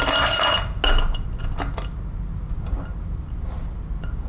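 A string of wire fairy lights being stuffed into a glass votive holder: crinkling wire and bulbs clinking against the glass, ending in a sharp click about a second in, then only faint taps.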